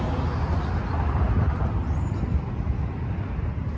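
Street traffic noise, a passing car's sound fading away over the first two seconds, over an uneven low rumble of wind on the microphone.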